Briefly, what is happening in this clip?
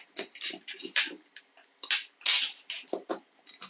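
Small metallic clicks and taps from a screwdriver and loose parts on the open aluminium housing of an old electric drill.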